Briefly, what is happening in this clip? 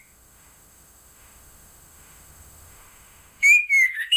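Orange-headed thrush singing: two loud whistled phrases of quick rising and falling notes.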